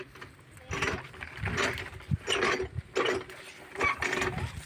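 Small tractor-mounted rotavator tilling between sugarcane rows: the engine and tiller run steadily under irregular crackling and rattling bursts, about one or two a second, as cane leaves and stalks are pushed aside and broken.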